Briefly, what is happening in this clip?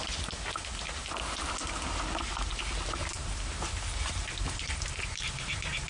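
A litter of young puppies scuffling and mouthing one another on bedding, a busy scatter of small clicks and scuffs.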